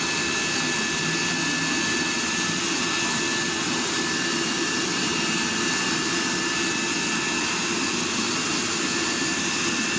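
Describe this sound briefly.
Homemade oil-burner furnace running with its air blower: a steady rushing noise with a thin, steady whine over it.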